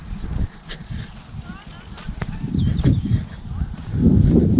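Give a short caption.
Crickets trilling steadily in the grass, one continuous high pulsing buzz.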